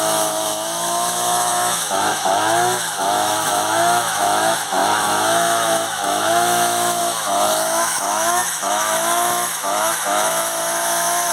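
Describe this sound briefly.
Einhell GE-BC 43 AS petrol brush cutter's two-stroke engine running while its nylon-line head cuts grass. The engine pitch rises and falls repeatedly as the throttle is opened and eased off.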